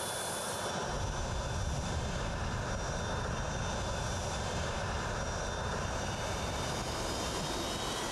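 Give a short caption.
Jet engine from a Russian fighter jet running at or near full thrust: a loud, steady roar with a faint high whine.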